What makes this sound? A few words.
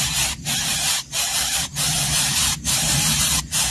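hiss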